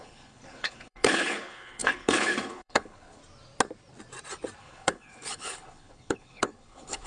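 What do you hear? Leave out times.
Live chickens clucking, with a rooster crowing at times.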